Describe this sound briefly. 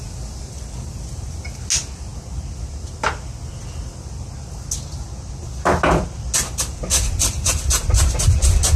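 A bamboo chopstick jabbing and working gritty bonsai soil and red river rock down around the roots in a pot. It makes irregular light clicks and scratches of grit, with a few sharper knocks.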